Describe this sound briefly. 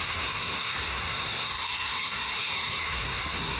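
Suzuki sport motorcycle running at high motorway speed: a constant, loud rush of wind and road noise over the engine note, which drifts only slightly in pitch.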